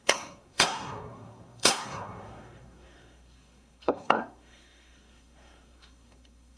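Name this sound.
center punch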